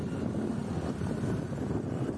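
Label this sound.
wind noise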